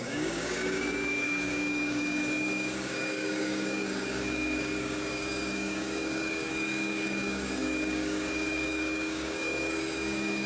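Eureka Rotomatic Power Team 1743A canister vacuum cleaner switched on about a third of half a second in, its motor whining up to speed within a second. It then runs steadily with a high whine as its Vibra Groomer II power nozzle is pushed over carpet.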